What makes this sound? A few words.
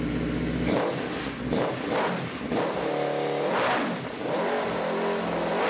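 engine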